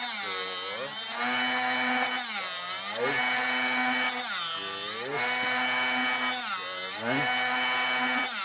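Drill Doctor 500X drill-bit sharpener running, its diamond wheel grinding a twist drill bit as the chuck is turned by hand in the sharpening port. The motor's pitch drops and recovers about every two seconds as each side of the bit is pressed into the wheel. The grinding noise means metal is still being taken off the point.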